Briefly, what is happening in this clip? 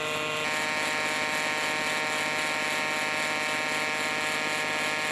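Power tiller engine running a chaff cutter cum chipper: a steady buzzing hum made of several steady tones.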